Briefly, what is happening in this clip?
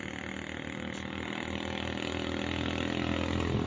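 Road traffic: motor vehicle engines, likely motorcycles, passing on the road.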